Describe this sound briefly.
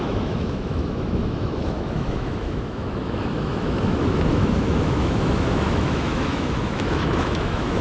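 Ocean swell washing against a rock ledge, with wind buffeting the microphone.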